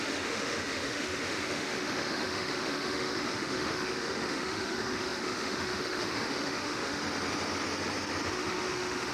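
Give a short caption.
Full-feed combine harvester running under load as it cuts and threshes rice paddy.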